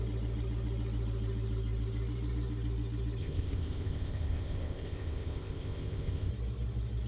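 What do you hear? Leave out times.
Car engine idling, a low steady running sound with a pulsing beat, likely the supercharged V8 of a Dodge Charger Hellcat.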